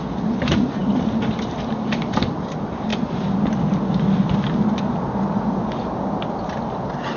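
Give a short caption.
Long wooden pole knocking and scraping against a timber frame as it is manoeuvred into place, with scattered sharp knocks.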